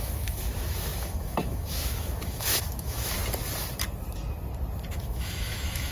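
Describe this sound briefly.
Jetboil Zip camp stove being assembled by hand: water pours and dribbles while a few sharp clicks and knocks sound as the pot support is fitted onto the burner and the cup set on top, over a steady low rumble.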